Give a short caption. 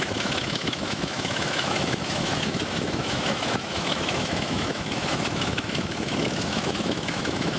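BR Class 26 diesel-electric locomotive's six-cylinder Sulzer engine running steadily at the head of the train, heard from an open coach window with wind rushing past the microphone.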